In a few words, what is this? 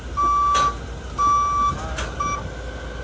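backup alarm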